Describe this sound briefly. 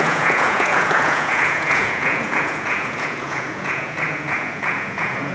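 Audience applauding.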